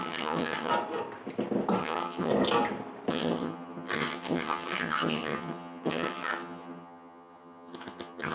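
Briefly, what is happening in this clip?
Curry broth being scooped from a large aluminium stockpot and poured into a serving bowl.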